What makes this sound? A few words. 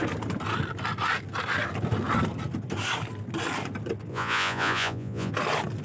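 hand hoe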